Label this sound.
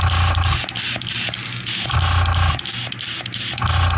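airbrush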